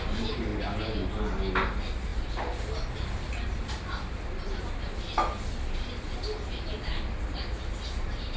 Beitou, Taipei - In the restaurant
In the restaurant, Sony PCM D50 + Soundman OKM II